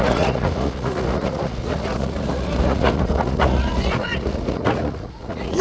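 Wind buffeting the microphone with a heavy, steady rumble, and faint distant voices calling out over it.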